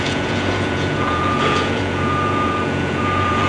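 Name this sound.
back-up alarm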